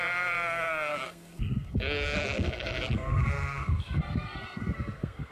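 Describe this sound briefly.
A flock of sheep bleating.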